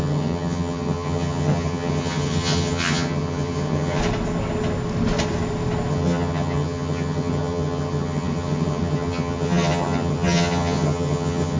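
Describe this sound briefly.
Ganz-Mavag electric multiple unit running along the track, heard from inside the cab as a steady rumble with a low hum. A few short knocks and rattles break through.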